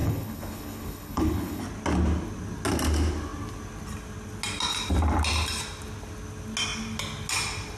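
Steel spoon clinking and scraping against a stainless steel saucepan as custard mix is stirred into boiled milk: a series of irregular sharp knocks and clinks.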